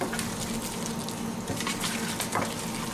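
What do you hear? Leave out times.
Wooden spatula stirring crab pieces through thick masala in a stainless steel pan, the mix frying with no water added: a steady sizzle with frequent short scrapes and knocks against the pan. A faint steady hum runs underneath.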